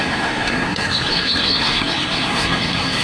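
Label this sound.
rooster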